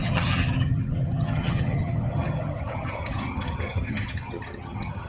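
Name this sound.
vehicle engine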